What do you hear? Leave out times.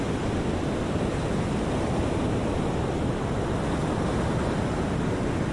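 Ocean surf: a steady rush of breaking waves.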